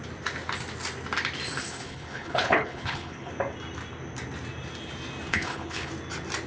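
Kitchen handling sounds as a cardboard box of cornflour is opened and tipped over a ceramic bowl: scattered light taps and clinks, with a short rustle about one and a half seconds in.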